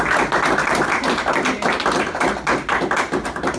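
Small audience clapping in a small room, tailing off near the end.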